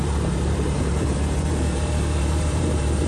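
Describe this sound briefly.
Small motorcycle engine running steadily while riding, with wind noise over the microphone.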